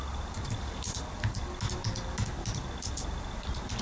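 Typing on a computer keyboard: about a dozen key clicks at an uneven pace as a short phrase is typed.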